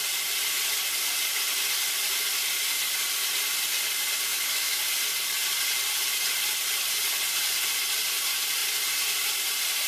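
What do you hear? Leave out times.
A180 corn mill with a 2.2 kW electric motor running steadily, cracking dried corn kernels between its 180 mm grinding discs: an unbroken hissing rush with a faint steady whine.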